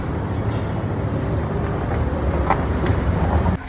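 A steady low rumble of background noise cuts off abruptly shortly before the end.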